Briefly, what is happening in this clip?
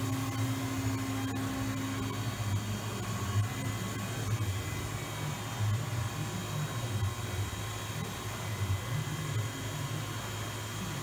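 OKK VM-5 II CNC vertical machining center running under power with a steady low hum.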